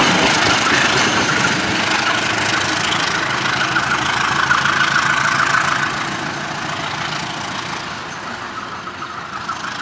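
Two CC201 diesel-electric locomotives hauling a single carriage, their diesel engines running and wheels rolling on the rails as the train moves away. The noise drops about five and a half seconds in and keeps fading.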